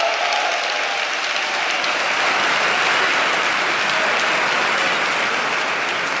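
Large crowd applauding steadily, easing off slightly near the end.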